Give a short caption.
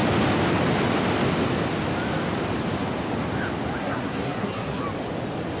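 Ocean waves breaking and washing back in slow swells.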